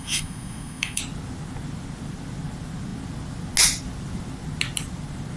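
A single sharp electric spark snapping against the dissected animal's organs, much louder than anything else. Fainter short clicks come about a second before it and again about a second after it.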